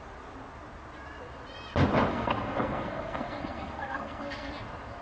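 Aerial firework shell bursting once, about one and a half seconds in: a single sharp boom followed by an echo that fades over about two seconds.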